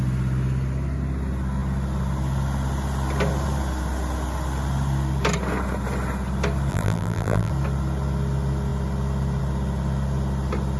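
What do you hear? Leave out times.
Caterpillar mini excavator's diesel engine running steadily while the boom, bucket and blade are worked, with a dozen or so short, sharp clunks from the moving arm and bucket.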